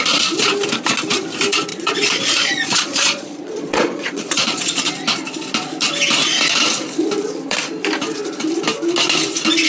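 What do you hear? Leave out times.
A power sanding disc running with a steady whine as it sands the steel ring of a fan housing.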